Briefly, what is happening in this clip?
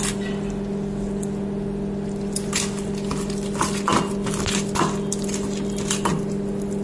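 Hand mixing a gram-flour bajji batter in a stainless steel bowl as water is poured in: scattered soft squelches and sharp taps of the steel bowl and tumbler, over a steady low hum.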